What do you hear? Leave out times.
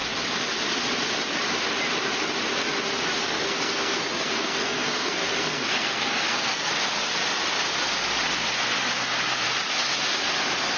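Steady rushing of muddy floodwater from a flash flood, an even, unbroken roar-like hiss of water with no let-up.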